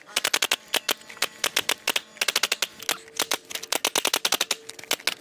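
Pneumatic nail gun firing rapidly, a long string of sharp cracks coming in quick runs of several shots a second, as it fastens diamond metal lath to the wall.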